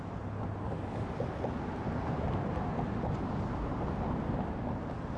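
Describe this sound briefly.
Steady outdoor wind noise buffeting the microphone, a low rumbling hiss with no distinct events.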